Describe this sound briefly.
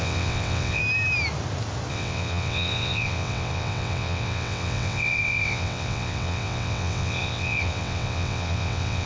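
A bird of prey calling.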